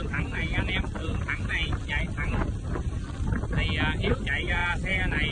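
Heavy wind buffeting the microphone of a moving motorbike, with engine and road rumble underneath.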